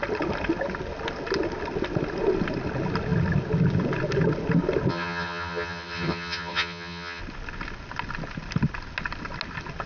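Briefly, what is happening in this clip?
Underwater sound picked up through a GoPro's waterproof housing.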